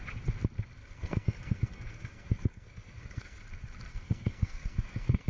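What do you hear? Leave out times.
Whyte mountain bike ridden fast down a dirt singletrack.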